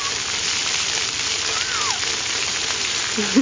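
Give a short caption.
Steady hiss and patter of splash-park water jets spraying and falling on wet pavement.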